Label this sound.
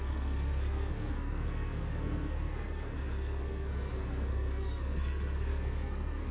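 truck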